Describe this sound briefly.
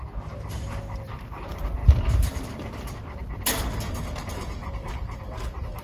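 Dogs panting steadily.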